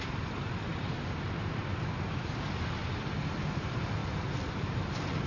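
Dump truck's diesel engine running at low speed as the truck slowly pulls in to deliver a load of dirt, a steady low drone.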